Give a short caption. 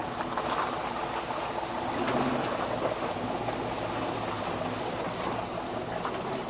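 A 4x4 truck's engine running at low speed off-road, a steady drone heard from inside the cab, with scattered clicks and rattles as the truck works over the rough trail.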